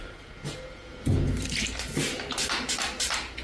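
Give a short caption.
A series of light, irregular taps and clicks as a hand works a plastic glue-pulling tab loose from a car body panel.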